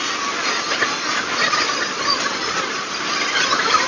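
Pencil scratching on paper in quick sketching strokes, over the low murmur of a shop.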